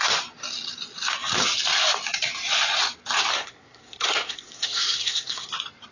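Scissors cutting through a sheet of paper along a drawn sewing-pattern outline: an irregular run of snips with paper rustling between them.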